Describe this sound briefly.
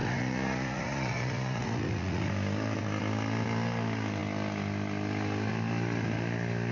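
Daihatsu Taft 4x4's engine pulling through a fast-flowing flooded river, over the steady rush of the water.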